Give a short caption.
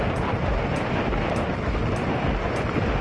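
Mountain bike rolling along a gravel track: a steady rush of wind on the microphone and tyre noise on loose gravel, with many small irregular clicks and rattles from stones and the bike.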